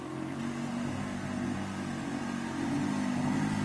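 Small outboard motor on an inflatable dinghy running at a constant throttle, its revs rising and falling on their own. The owner puts this down to the propeller over-revving in turbulent, bubbly water shed by the hydrofoil wings, losing thrust.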